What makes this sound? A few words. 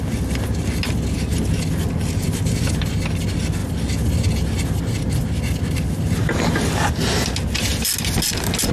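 ratchet wrench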